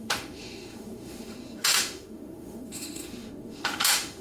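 Small lidded glass jars being set down one after another on a counter mat: three sharp clinks, the last near the end the loudest.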